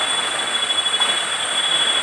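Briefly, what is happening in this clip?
Small jungle stream flowing, with a low cascade splashing steadily over a rock ledge.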